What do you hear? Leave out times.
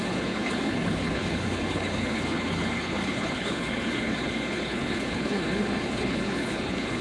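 Light-rail train running, heard from inside the car.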